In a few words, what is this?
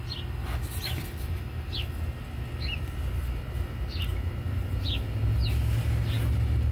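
bird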